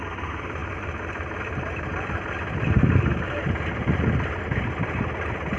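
Diesel tractor engine idling steadily, with louder irregular low rumbles starting about halfway through.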